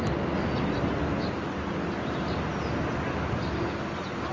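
Steady outdoor background noise with a faint low hum and a few faint high chirps.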